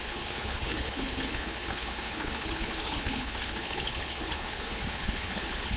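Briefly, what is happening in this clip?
Nolting Pro longarm quilting machine stitching continuous arcs under IntelliQuilter computer control.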